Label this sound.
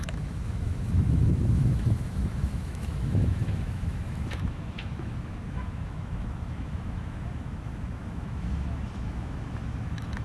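outboard motor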